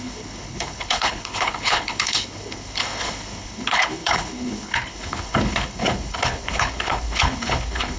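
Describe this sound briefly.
Irregular small clicks and ticks of a screwdriver backing screws out of a mini PC's plastic bottom plate, with the case being handled. A few louder clicks stand out among the faint ones.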